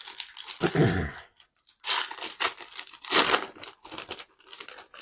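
Card packaging wrapper crinkling and tearing as a Secret Lair card pack is opened by hand.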